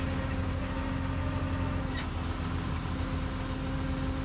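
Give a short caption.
Tow truck engine running steadily while its winch pulls an overturned pickup back onto its wheels.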